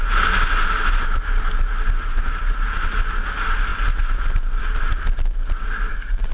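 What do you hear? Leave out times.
Mountain bike riding fast down a rocky gravel trail, heard from a helmet-mounted camera: heavy wind rumble on the microphone, tyres crunching and the bike rattling over loose stones, with a steady high hum that fades and returns.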